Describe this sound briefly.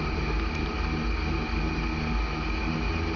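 Dirt-track stock car engine running hard at race speed, heard from inside the cockpit.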